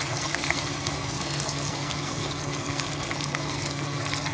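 Sliced onions sizzling in hot oil with cumin seeds: a steady frying hiss with small crackles, over a steady low hum.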